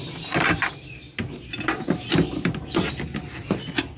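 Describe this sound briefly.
Irregular metal clicks and knocks from a hand wrench working loose the 10 mm bolts that hold a throttle body, with a few louder knocks.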